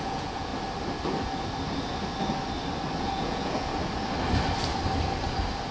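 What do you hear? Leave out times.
Interior running noise of an E217 series electric commuter train, heard from inside a motor car by the door. Steady rumble of wheels on rail with a level whine and a few scattered clicks.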